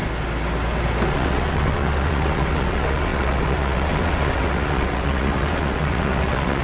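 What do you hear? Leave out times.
Scania N94UD double-decker bus's diesel engine and drivetrain heard from inside the upper deck while under way, the engine note rising and falling as the bus speeds up and slows.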